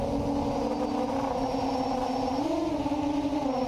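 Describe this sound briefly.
FPV quadcopter's brushless motors and propellers whining, heard from the drone's onboard camera.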